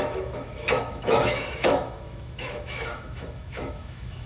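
Dynamic wheelchair footrest parts being handled: the lower extension shaft knocking and sliding into the footrest's housing assembly, a series of light knocks about half a second apart, then softer rubbing and one more knock near the end.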